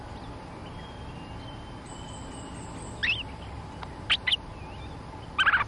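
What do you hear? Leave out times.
Stripe-throated bulbuls calling.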